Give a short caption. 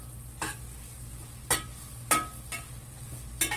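Long metal spoon stirring sautéing vegetables and sliced sausage in a skillet.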